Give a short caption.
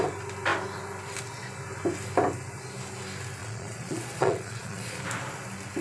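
A steel spatula scrapes and taps irregularly against a non-stick frying pan as a methi paratha is pressed and turned. A low sizzle of the oiled flatbread frying runs underneath.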